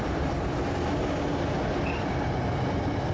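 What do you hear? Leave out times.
A train running past with a steady low rumble.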